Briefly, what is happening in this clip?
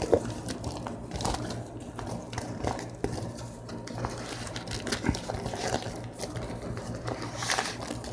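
A clear plastic bag crinkling and rustling as hands work it open.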